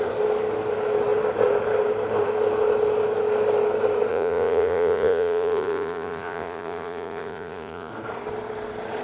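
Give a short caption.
Vitamix blender motor running, blending a thick paste of oil, garlic, tomato paste and spices.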